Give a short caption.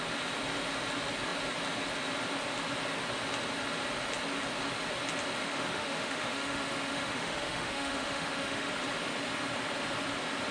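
TIG welding arc running steadily as a butt weld is laid with hand-fed filler rod, a continuous even hiss. The weld is run a little cold, on low heat.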